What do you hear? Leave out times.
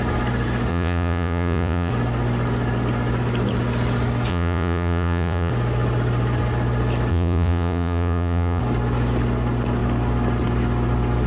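Steady low mechanical hum with several constant tones.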